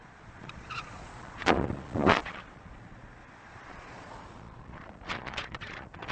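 Wind buffeting the microphone of a moving road camera, a steady rumble with two loud gusts about two seconds in and more gusts near the end.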